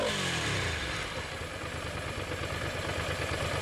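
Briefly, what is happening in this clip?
Ducati Monster 400's air-cooled V-twin on its stock exhaust, standing still.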